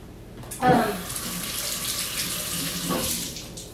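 Kitchen faucet running in a steady stream, turned on about a second in and off just before the end.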